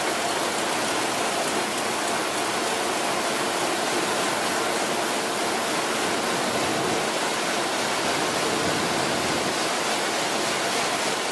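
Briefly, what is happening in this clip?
RYOBI 758P eight-colour sheetfed offset press running: a steady mechanical clatter with a continuous hiss.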